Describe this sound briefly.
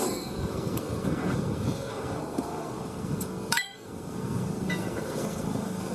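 A sledgehammer striking a steel strip held on a round iron die, a dozen or so separate blows at irregular intervals, each ringing with a metallic clink.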